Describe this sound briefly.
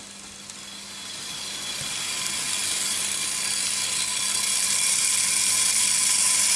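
Märklin H0 model trains running on metal M-track, the wheels clicking and clattering over the rail joints.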